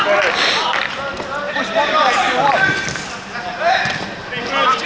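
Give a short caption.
Indistinct shouts of players calling out during a five-a-side football game, with several sharp thuds of the football.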